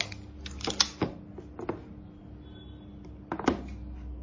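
Sharp clicks and taps of hands handling a plastic-wrapped plastic power strip: a few quick clicks at the start, more around one and two seconds in, and a pair near the end, over a faint steady hum.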